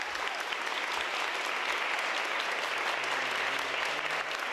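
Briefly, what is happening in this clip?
A crowd applauding steadily.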